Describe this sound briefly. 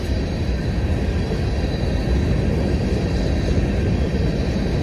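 A CSX freight train passing close by.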